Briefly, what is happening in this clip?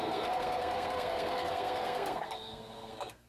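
Electric sewing machine stitching fabric pieces together in two runs.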